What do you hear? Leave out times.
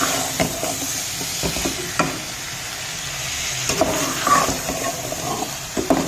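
Metal spoon stirring cubed potatoes through masala in a metal pot, scraping and knocking against the pot's sides at irregular intervals, over a steady sizzle of frying.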